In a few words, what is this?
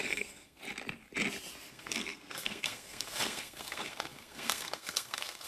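chewing fries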